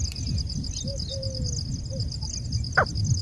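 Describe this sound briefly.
A steady, high, pulsing insect trill with scattered short, sharp bird chirps.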